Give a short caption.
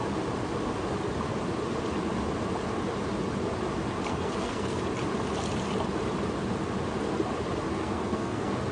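Shallow rocky stream running steadily.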